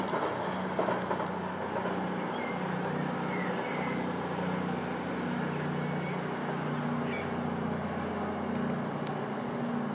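Class 220/221 Voyager diesel multiple unit's underfloor diesel engines running, a steady drone with hum notes that slowly shift in pitch.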